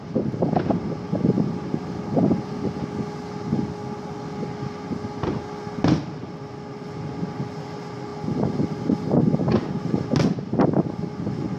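Fireworks shells bursting overhead: a series of booms with rumbling tails, one sharp bang about halfway through and a quick run of bangs in the last few seconds. A steady hum runs underneath.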